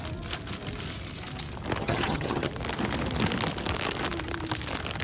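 Plastic packaging crinkling and rustling as it is handled, including a large plastic snack bag, making a continuous crackle.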